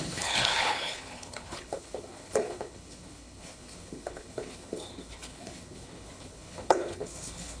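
Marker writing on a whiteboard: a run of short scratchy strokes and light taps, with one sharper tap about seven seconds in.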